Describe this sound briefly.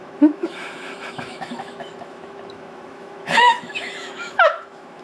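A kitten scuffles with a toy ball on a stone floor, a rustling patter with small clicks.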